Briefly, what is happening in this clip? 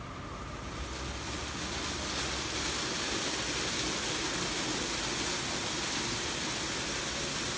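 Automatic rollover car wash gantry at work.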